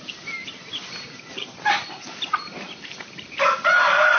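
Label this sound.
rooster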